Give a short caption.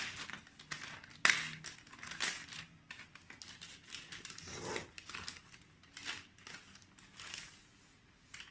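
Thin plastic protective bag crinkling and rustling in irregular bursts as a laptop is handled inside it and slid out.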